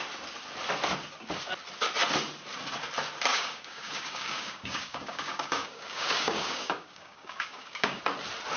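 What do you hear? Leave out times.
Long cardboard box being torn open by hand: irregular ripping, scraping and knocking of cardboard.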